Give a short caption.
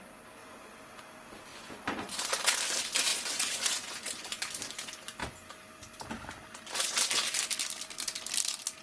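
Kitchen handling sounds at a gas stove: a steel frying pan knocking on the cast-iron grate, the gas burner clicking alight and hissing, and plastic meat packaging crinkling as it is opened.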